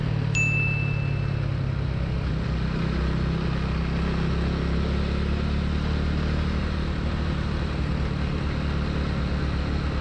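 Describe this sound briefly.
Single-cylinder engine of a TVS Apache 200 motorcycle running under way, its pitch stepping up and down with throttle and gear changes.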